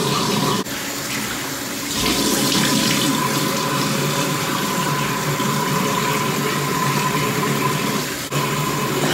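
Water running from a bathroom sink tap while a face is washed over the basin, a little louder for a second or so about two seconds in.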